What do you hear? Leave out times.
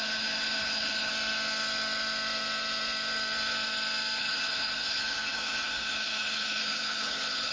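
Radio-controlled model helicopter hovering.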